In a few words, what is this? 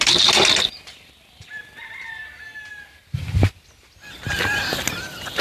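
rooster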